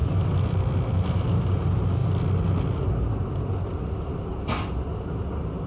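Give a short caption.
KiHa 85 diesel railcar's engines running under power as the train pulls away and gathers speed.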